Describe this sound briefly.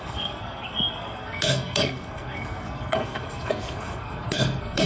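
A 1/2-inch click-type torque wrench (Icon flex head) tightening wheel lug nuts: sharp metallic clicks at irregular intervals, some in quick pairs, from the ratchet and from the wrench's snap when it reaches its set torque.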